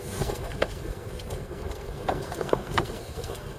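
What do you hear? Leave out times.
Vehicle engine running as it drives slowly over a rough, rocky dirt track, heard from inside the cab. There is a steady low rumble and frequent irregular knocks and rattles as the wheels go over bumps.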